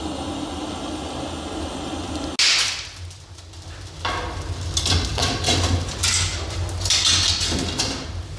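Portable gas-cartridge blowtorch burning with a steady hiss as it lights paper and kindling, cut off by a loud sharp knock about two and a half seconds in. From about the middle on comes a run of irregular sharp cracks and knocks.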